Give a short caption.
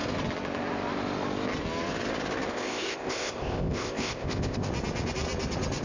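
Dirt bike engine revving up and down repeatedly under hard throttle while the bike is ridden on its rear wheel in wheelies, with other motorcycles and ATVs running close by and wind rushing over the microphone.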